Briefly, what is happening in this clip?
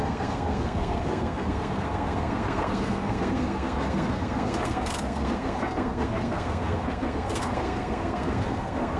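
Tosaden streetcar running along street track, heard from inside the car: a steady rumble of wheels and motor.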